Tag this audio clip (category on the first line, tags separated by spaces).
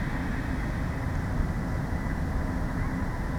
Soundscapes > Nature
nature weather-data field-recording Dendrophone natural-soundscape raspberry-pi artistic-intervention modified-soundscape soundscape data-to-sound phenological-recording alice-holt-forest sound-installation